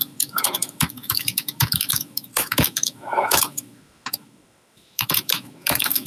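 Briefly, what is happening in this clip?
Typing on a computer keyboard.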